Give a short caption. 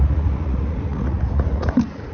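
Steady low rumble of vehicle and outdoor background noise.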